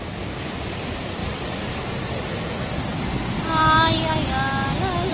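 Steady rush of waterfall and river water. About three and a half seconds in, a person's voice comes in over it, holding a few sung or hummed notes.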